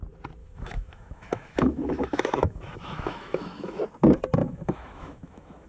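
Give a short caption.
Metal tools clinking, knocking and scraping during work under a car.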